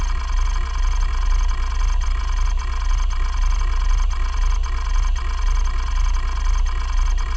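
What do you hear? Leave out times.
Kalok KL3100 105 MB stepper-motor hard drive running and reading: a steady spindle hum with a high whine, and faint quick ticks from the stepper head actuator as it seeks.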